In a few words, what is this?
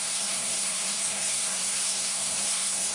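airbrush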